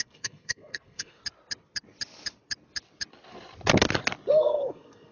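Running footsteps slapping on concrete, about four a second, picked up by a body-worn action camera, then a heavy crash about four seconds in as the runner falls onto rocky ground, followed by a brief cry.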